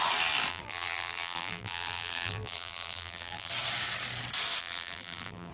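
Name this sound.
ratchet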